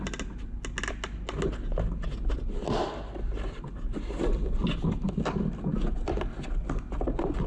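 Hands working a rubber seal onto the plastic housing of an Airtronic diesel bunk heater: a run of small irregular clicks, taps and rubbing, with one sharper click about two and a half seconds in.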